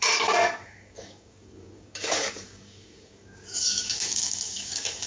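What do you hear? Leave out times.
A few clinks of a utensil against the pot or container.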